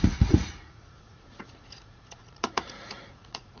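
A short bump of hands handling a small dual-fan heatsink, then a few faint, sharp clicks of small screws, plastic fan frames and a precision screwdriver being handled, over a faint steady low hum.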